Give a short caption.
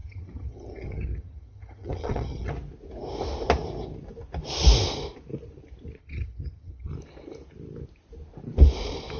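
Tabby cat on catnip sniffing and rubbing its face against a hand close to the microphone: irregular breathy snuffling bursts, several of them louder than the rest.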